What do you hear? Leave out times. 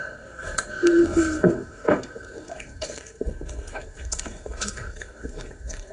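Eating at a table: scattered sharp clicks and clinks of utensils against a plate or dish.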